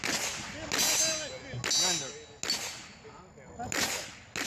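Pistol shots from other shooters on nearby range bays: about six sharp reports, spaced irregularly, each with a short ringing echo.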